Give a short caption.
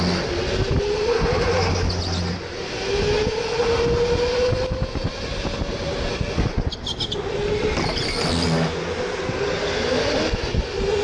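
OTL Storm electric go-kart's motor whining.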